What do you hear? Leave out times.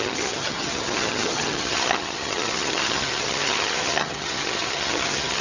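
YH003A semi-automatic crimping machine for 3-pin plug inserts working.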